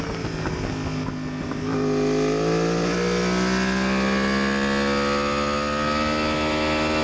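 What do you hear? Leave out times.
Yamaha R1 sportbike's inline-four engine at speed on a race track, heard from on the bike with wind rush: its pitch drops as the bike slows into corners and climbs again as it accelerates, several times over.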